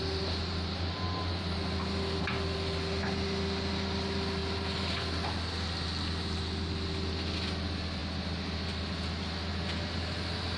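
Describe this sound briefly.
Heavy diesel engines of a flatbed truck and the excavator riding on its bed running steadily in a low hum, with a faint tone that comes and goes as the excavator works its arm.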